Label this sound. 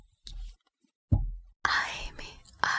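beer can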